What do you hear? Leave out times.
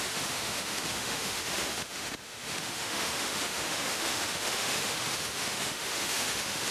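Steady hiss of static noise.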